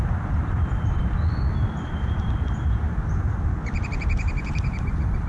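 Wild songbirds calling: thin, high drawn-out whistles in the first half, then a rapid trill of about a dozen quick notes about three and a half seconds in, over a steady low rumble.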